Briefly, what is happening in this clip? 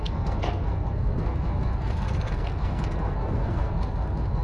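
Fishing boat's engine running with a steady low drone throughout.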